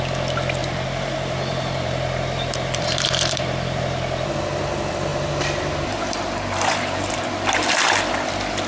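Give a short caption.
A steady low motor drone that shifts pitch slightly a few times, with a few brief water splashes and clicks.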